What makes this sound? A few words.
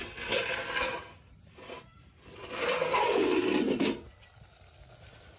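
cooking pot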